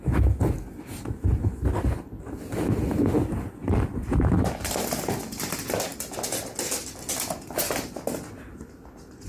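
Two small dogs, a Yorkshire terrier and a black smooth-coated dog, play-fighting on a hard floor: irregular scuffling, paw patter and knocks. The scuffling is busiest in the second half, with scratchy scrabbling.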